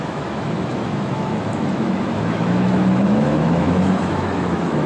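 A motor vehicle's engine running close by, growing gradually louder over the few seconds.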